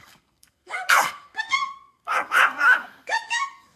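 Pomeranian barking on the "speak" command: a quick run of about five short, sharp barks, starting about a second in.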